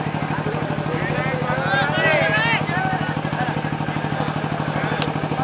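An engine running steadily at idle, a low hum with a fast, even pulse, while a crowd's voices rise briefly about one to two seconds in.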